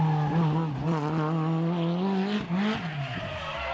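Open-cockpit sports prototype race car engine pulling hard at high revs through a hairpin. Near three seconds there is a quick jump and drop in pitch, as at a gear change, and then the note fades as the car moves away.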